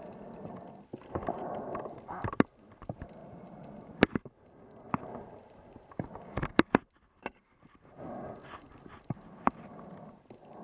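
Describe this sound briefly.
Scuba diver breathing through a regulator underwater.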